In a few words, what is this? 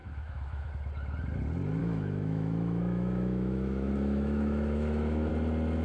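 motorcycle engine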